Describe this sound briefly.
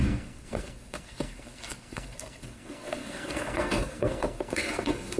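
Handling noises.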